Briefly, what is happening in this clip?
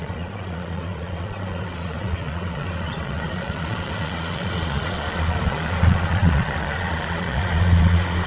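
Boeing 737-800's CFM56-7B jet engines running at low taxi thrust as the airliner rolls and turns on the runway after landing.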